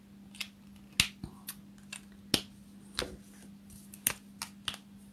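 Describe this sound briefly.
Copic alcohol markers clicking as they are handled and swapped.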